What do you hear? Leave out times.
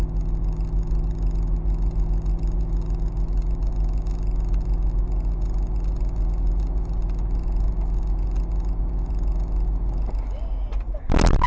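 Car driving at highway speed, its engine and tyres a steady drone heard from inside the cabin.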